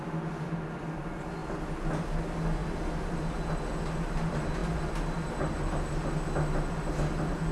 elevator from ground floor to 1st level
Berlin, Germany, 20 February 2011, 16:50